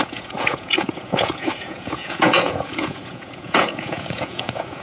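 Eating at a table: irregular light clicks and taps of chopsticks and spoons against dishes and the griddle, with a couple of sharper knocks partway through.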